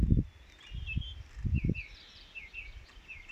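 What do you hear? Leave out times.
Small songbirds singing repeated trills.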